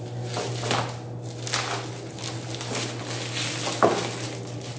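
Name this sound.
plastic wrap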